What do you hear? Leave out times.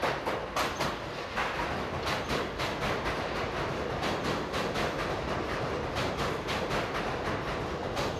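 New York City subway F train pulling into an elevated station on a curve: steel wheels clicking over rail joints, the clicks spacing out as it slows.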